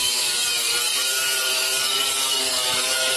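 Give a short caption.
Angle grinder with a cutoff wheel cutting through the rusted steel of a Craftsman riding-mower deck. It makes a loud, harsh screech whose pitch wavers as the wheel bites.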